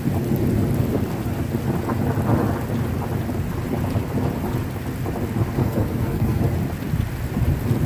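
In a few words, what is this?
thunder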